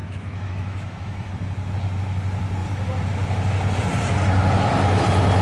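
Diesel freight locomotives, a BNSF EMD SD70ACE leading with a CSX unit behind, running as they approach and pass close by, with a steady low engine hum that grows steadily louder.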